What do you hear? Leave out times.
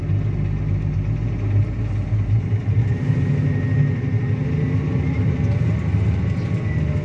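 Claas Axion 850 tractor's six-cylinder diesel engine running steadily under load, pulling a Kuhn Varimaster reversible plough through the soil. It is a continuous deep drone whose note shifts slightly a couple of times.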